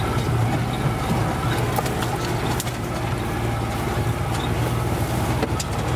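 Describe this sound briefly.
Side-by-side off-road vehicle's engine running steadily at low speed on a rocky trail.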